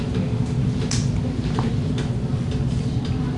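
Light ticks and taps of a pen on an interactive whiteboard while writing, with one sharper click about a second in, over a steady low hum.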